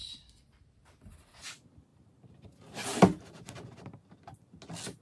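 Pencil scratching and a steel framing square sliding and knocking on a sheet of hardboard while lines are marked out. The loudest sound is one sharp knock about three seconds in, with a few short scratchy strokes around it.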